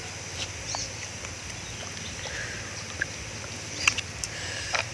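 A few faint, sharp clicks of cooked snail shells knocking against each other and the pan as they are picked out and prised open with a bamboo skewer, over a steady low hum.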